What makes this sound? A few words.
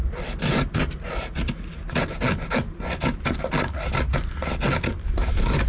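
knife on wood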